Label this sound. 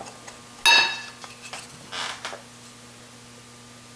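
whisk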